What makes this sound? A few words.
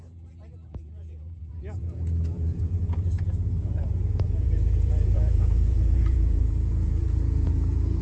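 vehicle engine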